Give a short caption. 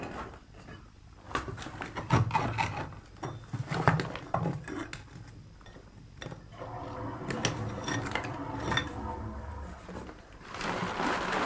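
Thin metal rod being poked and scraped among broken concrete slabs and sand, with irregular metallic clinks, knocks and scrapes.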